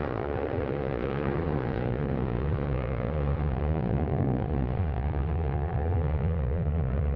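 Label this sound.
jet airliner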